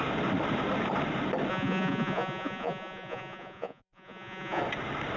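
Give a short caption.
Hands working on a transmission cooling line fitting at a car radiator: a dense run of irregular small clicks and knocks over a rustling bed.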